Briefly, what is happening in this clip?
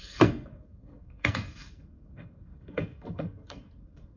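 Glass cutter scoring a sheet of wired glass along a straightedge.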